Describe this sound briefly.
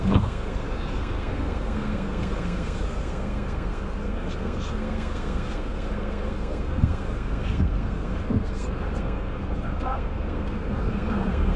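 Steady low rumble of an idling car and surrounding city traffic, heard from inside a car stopped in traffic, with a few short knocks.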